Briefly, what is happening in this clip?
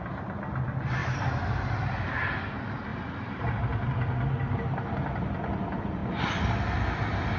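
A steady low mechanical hum and rumble.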